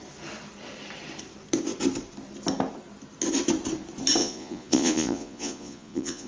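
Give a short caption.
A knife cutting into a raw pumpkin.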